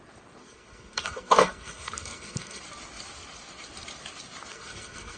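Metal plates being washed by hand in a stone basin: a few light clinks, one louder clatter about a second in, then faint rubbing as a plate is scrubbed.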